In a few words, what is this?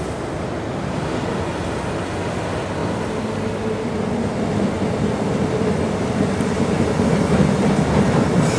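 streetcar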